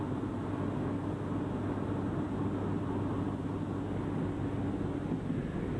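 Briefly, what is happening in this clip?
Steady engine drone and road noise inside a moving 1998 Honda Civic hatchback's cabin, with no change in pace.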